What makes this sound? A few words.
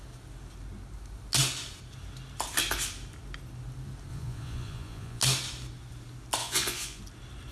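clicks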